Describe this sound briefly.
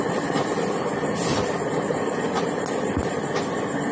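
A handful of sharp, irregularly spaced knocks and clicks of small teak wood blocks being set down and handled on a wooden tabletop.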